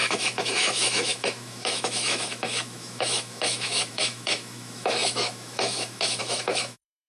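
Chalk scratching and tapping on a blackboard as words are written out, a short stroke at a time, over a faint steady low hum. It cuts off to silence about six and a half seconds in.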